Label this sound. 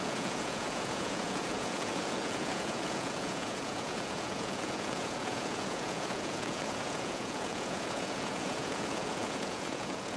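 rain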